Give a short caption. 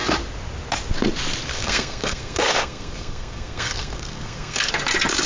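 Clay and red soil being dug and shifted with a hand tool for building a mud stove: a string of irregular, sudden scraping and crunching strokes.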